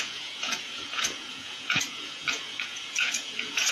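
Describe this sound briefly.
Glass bangles clinking irregularly on the wrists as both palms roll dough into ropes on a wooden rolling board.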